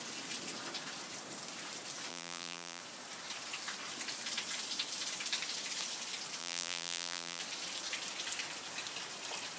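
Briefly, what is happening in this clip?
Steady rain falling, with many single drops ticking and spattering close by.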